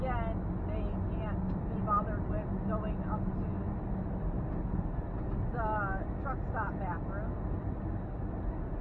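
Steady low drone of a semi-truck's engine and road noise inside the cab at highway speed, with a woman's voice talking in short stretches over it.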